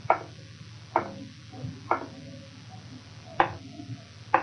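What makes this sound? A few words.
ticking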